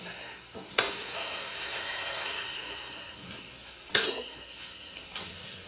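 Two sharp clicks, about a second in and again just after four seconds, from a television set's channel knob being turned. Faint, indistinct voices come from the set between them.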